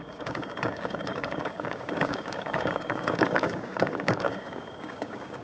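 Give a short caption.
Street vehicle and rolling-wheel noise.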